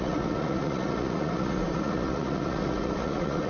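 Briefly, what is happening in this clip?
Cockpit noise of a Piper M600 in cruise: a steady low drone from its Pratt & Whitney PT6A turboprop engine and propeller, with the rush of air around the cabin.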